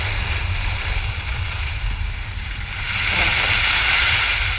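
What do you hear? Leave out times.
Skis carving on freshly groomed corduroy snow.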